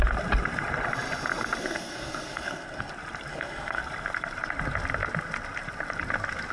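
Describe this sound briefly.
Underwater sound heard through an action camera's housing: a steady wash of water noise with many scattered clicks.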